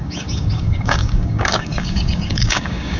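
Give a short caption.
Footsteps scuffing and tapping on asphalt at an uneven pace as a handheld camera is carried along, over a low rumble of wind or handling noise.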